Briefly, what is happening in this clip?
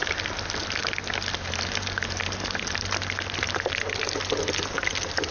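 Meat sizzling as it cooks, a dense steady sizzle full of small crackling pops.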